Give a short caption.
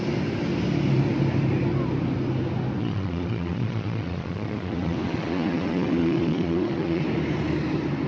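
City street traffic: a steady wash of car and motorbike noise with a low engine hum.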